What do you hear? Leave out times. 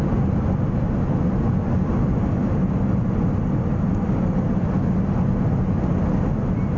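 Steady low rumble inside the cabin of an Airbus A330-200 rolling out on the runway just after touchdown: engine noise mixed with wheel rumble from the landing gear.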